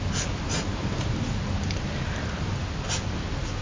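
Faber-Castell Pitt felt-tip pen drawing on sketchbook paper: faint scratchy pen strokes, a few standing out near the start and about three seconds in.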